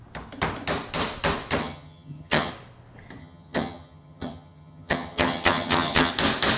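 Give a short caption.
Small sledge hammer tapping a steel push nut onto a mower deck roller's shaft.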